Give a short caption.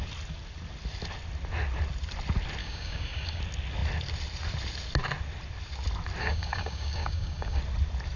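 Sea kayak being paddled: paddle blades dipping and splashing in the water stroke after stroke, over a steady low wind rumble on the microphone, with a few sharp knocks.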